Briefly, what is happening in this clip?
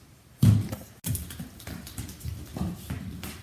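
Irregular soft thumps and rustling of someone dancing and spinning: footfalls, clothing movement and handling noise on the phone's microphone.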